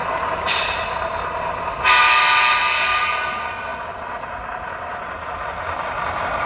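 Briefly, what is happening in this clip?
HO scale model diesel locomotive's sound-system horn.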